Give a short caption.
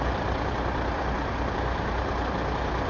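Fire engine's diesel engine running steadily at the scene, a constant low hum under a broad rush of mechanical noise, while it supplies water through hoses laid to the ladder truck.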